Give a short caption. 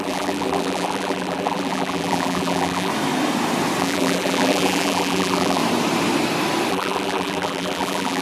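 Busy road traffic: double-decker buses and cars passing close by, a steady wash of engine and tyre noise.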